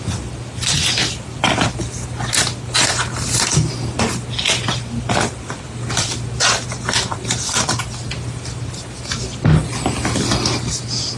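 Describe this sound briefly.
Trading cards being handled and slipped into soft plastic sleeves: scattered light plastic rustles and clicks.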